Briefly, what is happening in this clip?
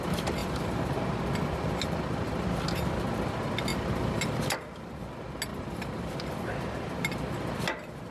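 A big fan running steadily, with scattered light metallic clicks of a wrench working on hose fittings.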